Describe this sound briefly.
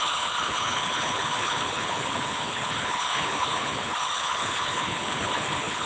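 Angle grinder running with a steady high whine, its abrasive disc grinding the rusted steel of locking pliers.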